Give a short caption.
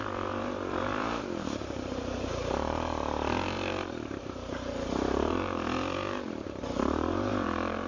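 Suzuki DR-Z400 single-cylinder four-stroke dirt bike engine under way on a trail, its pitch rising and falling over and over as the throttle is opened and rolled off.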